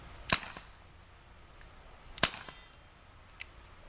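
Crosman GF600 CO2 airsoft revolver firing two sharp pops about two seconds apart, each with a brief ring, followed by a fainter click.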